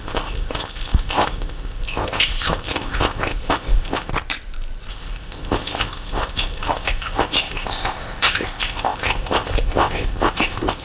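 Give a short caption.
Close-miked biting and chewing of fried food taken off wooden skewers, with many irregular crisp crunches and wet mouth sounds.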